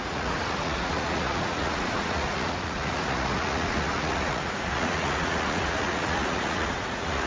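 Shallow river rushing steadily over a rocky bed.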